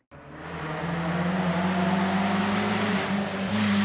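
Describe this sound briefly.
A car engine running hard at steady high revs under a loud hiss.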